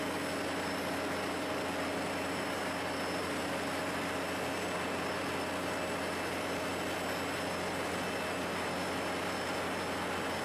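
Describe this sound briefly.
Dynapac CM2500 compact-asphalt paver running steadily as it lays asphalt: an even mechanical drone with a thin high whine above it.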